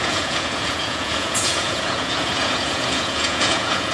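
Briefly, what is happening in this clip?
Loaded open freight wagons rolling away along the track: a steady rumble and rattle of wheels on rail, with a few sharp clicks through it.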